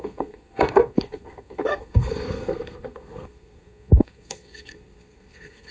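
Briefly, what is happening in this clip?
Plastic packaging crinkling and tearing while small plastic toy pieces click and tap, in irregular bursts with pauses between.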